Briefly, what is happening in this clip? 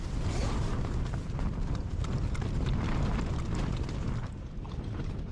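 Strong wind gusting against the tent and the microphone.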